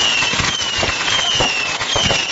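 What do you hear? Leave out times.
Daisy-chained fireworks going off in rapid succession.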